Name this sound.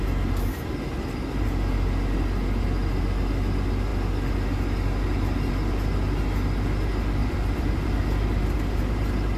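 truck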